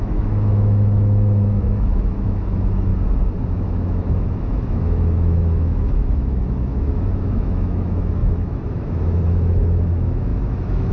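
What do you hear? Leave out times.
Porsche Boxster S 987.2's 3.4-litre flat-six engine under way, pulling up through the revs in several long rises with drops in pitch between them as it changes gear, over a steady rushing noise.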